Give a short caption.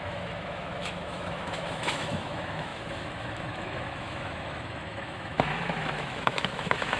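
Tractor engine running steadily.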